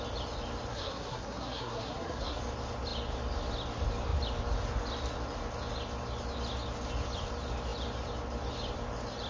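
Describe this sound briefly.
Outdoor ambience.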